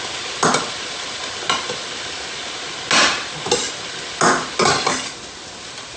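A cooking utensil stirring sautéing vegetables in a stainless steel frying pan, scraping and knocking against the pan about seven times, the loudest about three seconds in, over a faint sizzle of the frying.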